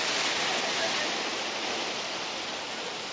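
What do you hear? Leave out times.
Outdoor rushing noise of wind and sea surf.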